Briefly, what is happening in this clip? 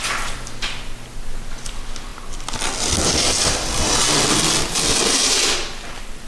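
Fiberglass-reinforced strapping tape being peeled off the glued miter joints of a pine box beam: a ripping, tearing sound in several long pulls with short pauses between.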